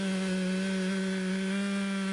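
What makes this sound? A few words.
chainsaw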